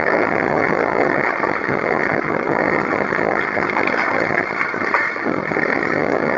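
Mountain bike rolling along a dirt forest singletrack: a steady rush of wind on the microphone and tyre noise, with a few sharp rattles and clicks from the bike over bumps.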